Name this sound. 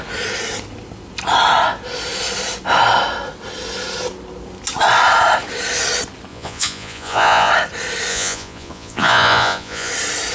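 breathing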